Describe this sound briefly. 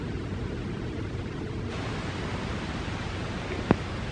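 Steady, even hiss of outdoor background noise with no distinct source.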